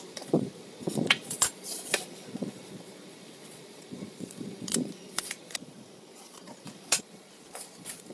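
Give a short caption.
Scattered light metallic clinks and knocks of hand tools and pine boards being handled on a concrete floor: an aluminium square and a tape measure set down and picked up, boards shifted.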